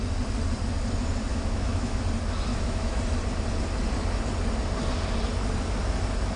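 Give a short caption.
1929 Ford Model A's engine running steadily at low speed as the car creeps in and sits, a continuous deep rumble with no change in pace.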